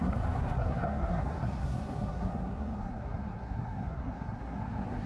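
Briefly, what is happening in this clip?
Road traffic on a wet arterial road.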